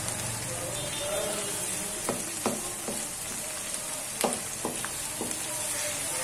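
Onion, garlic-ginger paste and softened tomatoes sizzling in oil in a non-stick wok, stirred with a wooden spatula that knocks and scrapes against the pan a few times in the middle of the stretch.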